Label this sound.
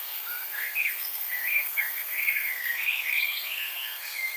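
birds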